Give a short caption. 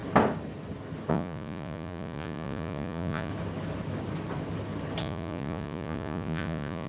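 Indesit IDC8T3 8 kg condenser tumble dryer running: a steady low hum from the motor and turning drum.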